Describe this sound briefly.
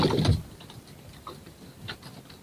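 Irregular knocks, rustles and water sounds on a small fishing boat at sea while a spinning reel and rod are worked to jig a metal jig, in uneven short bursts with quieter gaps between.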